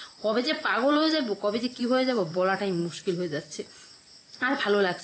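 A woman talking in Bengali, with a pause of about a second past the middle. A faint, steady, high-pitched tone runs underneath.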